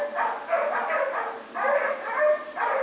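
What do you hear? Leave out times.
A dog barking repeatedly in quick runs of short barks.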